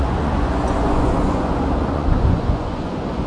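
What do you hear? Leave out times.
Street traffic: vehicle engines running steadily at low speed.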